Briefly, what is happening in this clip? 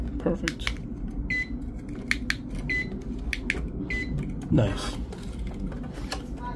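Key fob buttons clicking as they are pressed again and again, with a dozen or so short high beeps from an Xhorse key programmer as it picks up the fob's radio signal, a sign that the fob is transmitting on its new battery.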